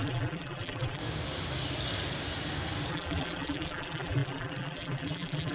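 Fish deep-frying in large woks of hot oil, sizzling steadily, over a low steady rumble.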